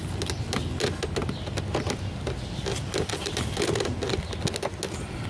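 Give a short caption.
Handling noise: irregular light clicks and taps with some rustling from hands working among the wiring at the connector.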